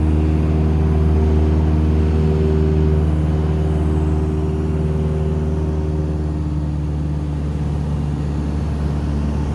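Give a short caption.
Cessna 172 Skyhawk's piston engine and propeller droning steadily in cruise, heard inside the cabin, with a deep hum and a steady pitch.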